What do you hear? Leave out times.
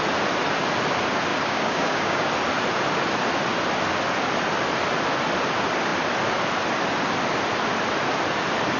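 Steady outdoor rushing noise, even and unbroken, with no distinct events.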